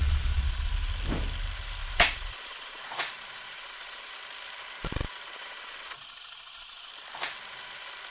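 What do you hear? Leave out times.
Sound-design effects.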